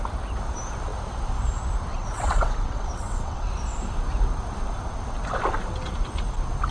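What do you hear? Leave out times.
Fishing reel being wound in.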